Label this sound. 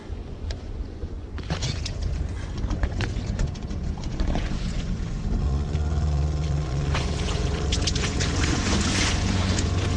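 outboard motor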